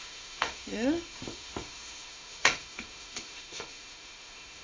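Chicken livers, gizzards and onions sizzling in hot ghee in a metal frying pan, with a steady hiss. A slotted metal spoon stirs and knocks against the pan about six times, the sharpest knock a little past halfway.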